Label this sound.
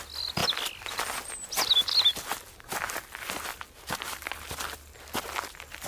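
footsteps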